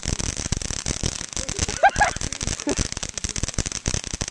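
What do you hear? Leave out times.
Ground fountain firework spraying sparks, crackling with a dense, irregular stream of small pops.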